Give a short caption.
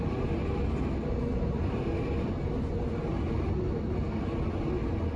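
Dennis Trident double-decker bus with a four-speed Voith automatic gearbox, heard from the upper deck on the move: the diesel engine pulls hard under heavy throttle, its note rising and falling as the throttle is pumped.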